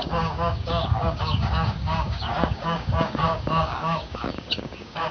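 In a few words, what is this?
goose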